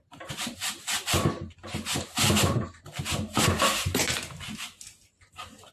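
Raw taro being shredded on a plastic julienne grater: repeated scraping strokes of the tuber across the metal blades, about two a second, dying away about four and a half seconds in.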